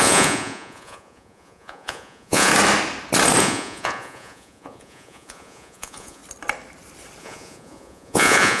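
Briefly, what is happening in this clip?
Pneumatic air chisel hammering in short bursts with pauses between, driving a rust-seized rubber upper control arm bushing off its pivot shaft to break the rust free.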